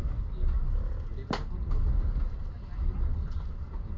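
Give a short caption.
Moving passenger train heard from inside a coach: a steady low rumble of wheels on rails, broken by irregular sharp knocks from the wheels on the track.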